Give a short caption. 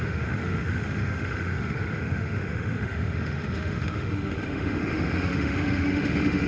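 Many race quad engines running together on a dirt start line.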